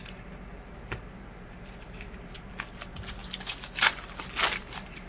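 Trading card packs and wrappers being handled, crinkling and rustling. A few light clicks come first, then a run of sharp crackles from about two and a half to four and a half seconds in.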